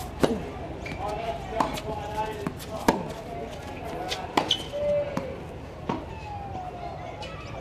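A tennis serve followed by a baseline rally on a hard court. Sharp pops of racket strings striking the ball and of the ball bouncing come about every second or so, around six in all.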